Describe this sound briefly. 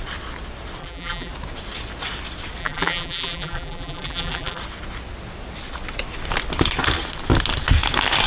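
Paper flake stickers being shuffled and handled close up, with the rustle and crinkle of their clear plastic packet.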